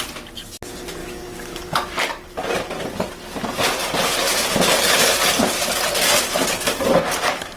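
Dry oat cereal pouring from its box into a plastic bowl: a dense, continuous rattle for about five seconds, after a few rustles and knocks as the box is handled.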